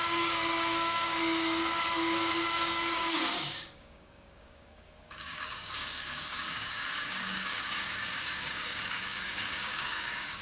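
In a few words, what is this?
turntable motor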